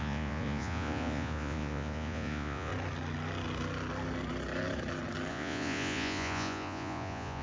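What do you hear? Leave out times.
Swamp buggy engines running hard as the buggies race through the water, their note steady for most of the time.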